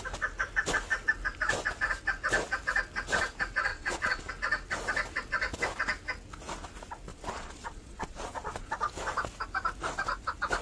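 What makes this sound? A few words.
bird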